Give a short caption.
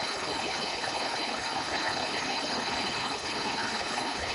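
MTH operating car wash model accessory running: a steady, even hiss with a faint hum as it puts out clouds of smoke.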